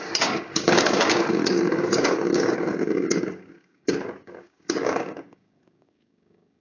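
Two Beyblade Burst spinning tops whirring and clashing in a clear plastic stadium: a continuous rattling grind full of sharp clacks for about three and a half seconds, then two short bursts of clashing about four and five seconds in, before going quiet.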